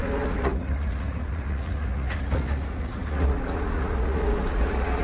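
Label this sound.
truck engine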